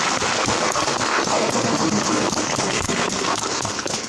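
Audience applauding: a dense clatter of many hands clapping, held steady.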